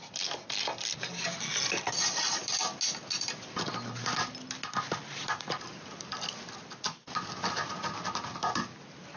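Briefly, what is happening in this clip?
Small metal parts clinking and clattering as they are handled, in many sharp, irregular knocks.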